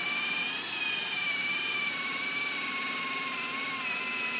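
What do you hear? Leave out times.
Ryobi One+ 18V brushless hammer drill running a hole saw into a wooden block on a 3Ah HP battery.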